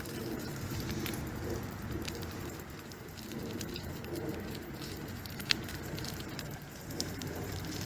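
Steady rain falling, a soft patter with scattered sharp drop ticks, one louder tick about five and a half seconds in.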